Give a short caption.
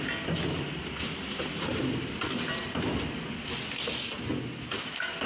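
Heat-transfer printing machine for soft plastic tubes running.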